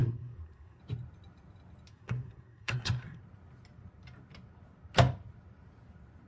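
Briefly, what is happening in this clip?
Metal lathe spindle running with a rising whine while a centre drill spots the face of an aluminium block.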